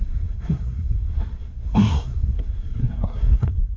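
Boots crunching and slipping on loose railroad ballast stones during a climb up a steep slope, with wind buffeting the microphone throughout. A brief vocal sound about halfway through.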